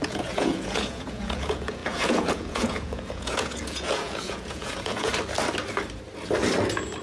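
Irregular clicks and light clatter of microwave-oven circuit boards and wiring being handled and moved about.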